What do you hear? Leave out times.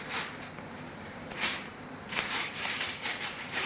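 Sheets of newsprint rustling, crackling and being torn into strips.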